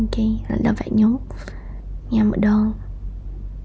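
A woman speaking softly in two short bursts, over a steady low hum.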